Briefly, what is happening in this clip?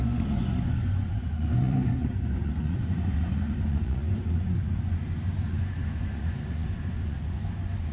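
Sports car engines running in a low, steady rumble as the cars roll slowly past.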